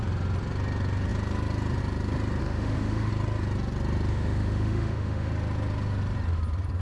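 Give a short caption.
A small vehicle's engine running at a steady speed as it drives along, a constant low hum with no change in pitch.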